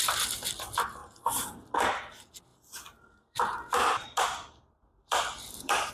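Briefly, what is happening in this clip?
Lenovo V14 G3 laptop's base cover being pressed back onto the chassis by hand: a series of sharp clicks and snaps as the cover seats, with handling and rubbing noise in between.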